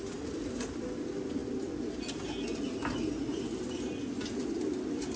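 Many pigeons in a racing loft cooing together in a steady, low chorus, with occasional wing flaps.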